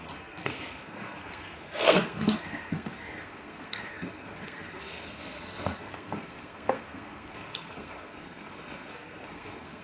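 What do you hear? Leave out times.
Close-up eating sounds of a person eating panta bhat (watery rice) by hand from a steel plate: sipping and slurping the rice water, with lip smacks and chewing clicks coming thick and fast.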